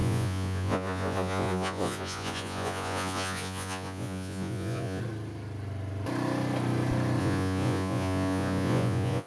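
A vehicle engine running at a steady pitch, with clattering and rattling over it. The sound changes abruptly about six seconds in and cuts off just before the end.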